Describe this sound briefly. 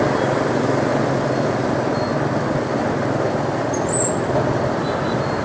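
Motorbike and scooter traffic on a busy city street, heard from a moving scooter, with a steady engine hum under the road noise.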